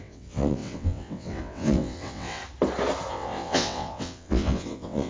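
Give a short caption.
Cardboard box and packing material being handled during an unboxing: scattered knocks and thumps, about six, with some rustling in between.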